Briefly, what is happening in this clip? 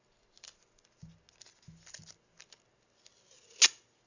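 Masking tape being handled, pulled off the roll and torn by hand.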